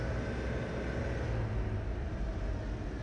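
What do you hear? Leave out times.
Off-road vehicle's engine running at low speed as it crawls over slickrock, its note rising and falling with the throttle over a steady low rumble.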